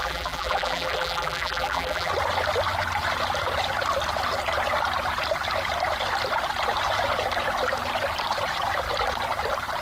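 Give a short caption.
Water rushing and splashing over rocks in a small cascade.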